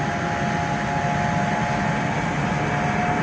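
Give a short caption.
Distant Boeing 757 twin jet engines running, a steady rush of noise with a thin whine in it, growing slightly louder as the airliner prepares for its takeoff.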